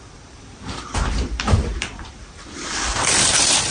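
A few soft thumps, then a rustling, crinkling noise near the end.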